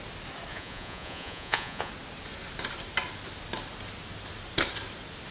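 A handful of faint, sharp clicks and taps, irregularly spaced: a plastic tub and wooden spatula knocking against a non-stick kadhai as chopped coriander leaves are tipped in.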